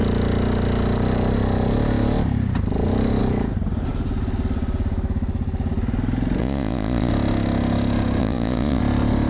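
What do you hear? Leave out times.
ATV engine running under throttle while the machine is ridden through snow.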